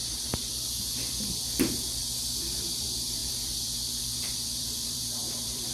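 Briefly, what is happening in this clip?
A steady high-pitched insect chorus shrills without a break.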